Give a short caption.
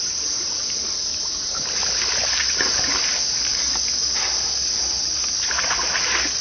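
A steady, high-pitched insect chorus, with scattered rustles and light taps from hands sorting crickets in a woven bamboo basket.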